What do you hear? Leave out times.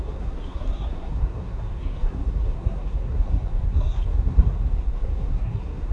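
Small birds chirping and calling again and again over a steady low rumble, with an occasional faint sharp tick.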